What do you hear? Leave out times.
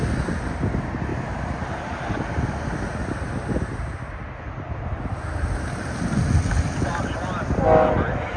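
Diesel-hauled intermodal freight train approaching on the main line, its locomotives giving a steady low rumble that grows as it nears.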